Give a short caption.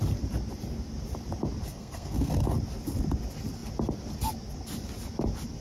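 Nylon paracord being wrapped and pulled tight by hand, with faint rustling and scraping of the cord and a few short, soft knocks.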